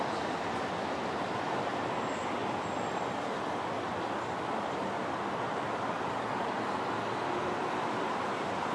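Steady rushing city background noise, like the hum and hiss of traffic, with no single event standing out.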